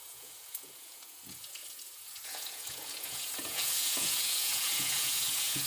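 Potato chunks frying in hot oil in a nonstick kadai: a sizzling hiss that grows much louder a little over three seconds in. From then on a wooden spatula stirs the pieces and knocks against the pan.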